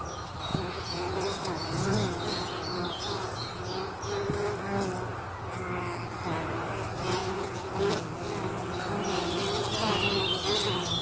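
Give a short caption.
Honeybees buzzing around the entrance crack of a log hive: a faint, steady hum of wings.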